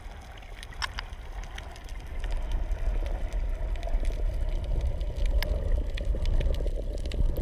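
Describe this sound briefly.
Underwater water noise picked up by a submerged camera: a low rumble with scattered sharp clicks and knocks.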